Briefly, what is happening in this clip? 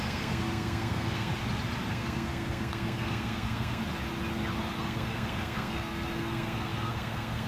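Norfolk Southern freight train of covered hoppers and boxcars rolling past.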